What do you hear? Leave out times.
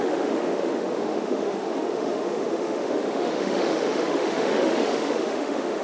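Ocean surf breaking on a sandy beach: a continuous rushing wash that swells as each wave breaks.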